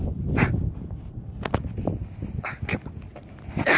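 A soccer cleat being pulled onto a foot on grass: scattered scuffs, rustles and clicks of the shoe and clothing, with low wind rumble on the microphone at the start and a loud rushing burst, like a sharp breath or a rub of the microphone, just before the end.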